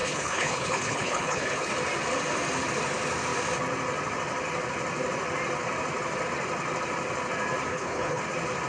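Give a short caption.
Steel scissor blade being ground on a large power-driven grinding wheel: a steady grinding rasp over the machine's running hum.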